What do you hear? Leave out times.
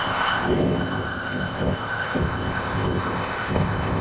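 Electric suburban train pulling out of the platform with a steady high whine over the rolling rumble.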